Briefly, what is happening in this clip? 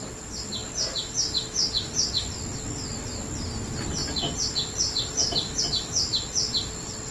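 Birdsong from a nature video playing on a television.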